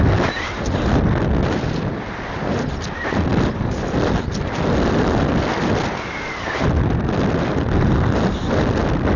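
Wind rushing over the microphone of a camera riding on a high-power rocket as it falls under its drogue parachute. It comes in uneven gusts every second or two, with scattered clicks and knocks.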